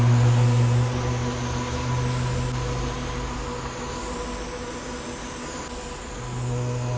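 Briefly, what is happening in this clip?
Road traffic on a wet street.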